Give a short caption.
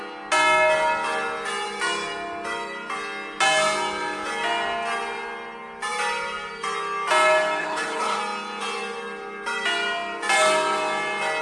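A concerto of five swinging church bells tuned to an E-flat major scale (E♭, F, G, A♭, B♭), cast by Giorgio Pruneri of Grosio in 1892 and 1900 and by Luigi and Giorgio Ottolina of Seregno in 1951, rung by hand. Their strikes fall in quick, uneven succession and overlap in a continuous ringing hum.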